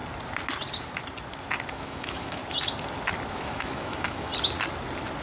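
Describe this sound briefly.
Siberian husky gnawing a raw cow marrow bone.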